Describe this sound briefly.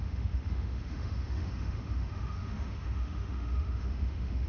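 BNSF double-stack intermodal freight train rolling past close by: a steady low rumble of wheels on rail, with faint high squeals that come and go.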